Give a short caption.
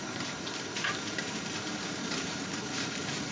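Rice frying in a pan with a steady sizzle, a spatula knocking and scraping against the pan in a scatter of sharp clicks.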